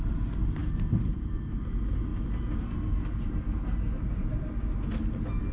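Airliner cabin noise inside an Airbus A350: a steady low rumble, with a few faint clicks.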